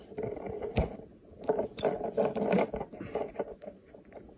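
Metal clicks and light rattling from an Empire six-lever brass padlock, its chain and its push key as the key is worked into the lock's slot. A sharp click comes about a second in, another near two seconds, then a run of smaller clicks.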